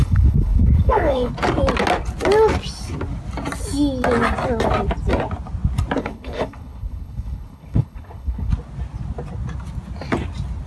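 A young child's high voice chattering in short bursts, with a call of "Hey, go!", over scattered clicks and knocks of handling; the sharpest click comes a little under two seconds in, and the second half is quieter.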